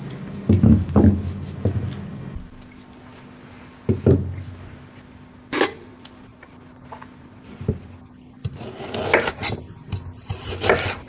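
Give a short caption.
Chef's knife chopping carrots on a bamboo cutting board.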